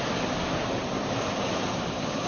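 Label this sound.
ocean waves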